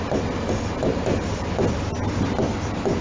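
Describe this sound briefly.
A pen writing on a white board.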